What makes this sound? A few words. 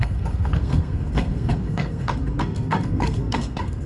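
horse hooves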